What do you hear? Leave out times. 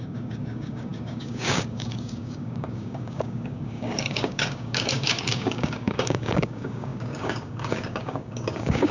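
Paper and plastic sheets rustling and sliding on a desk as a pencil drawing is handled, with pencil scratching and scattered sharp taps and knocks.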